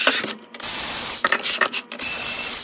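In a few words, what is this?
electric screwdriver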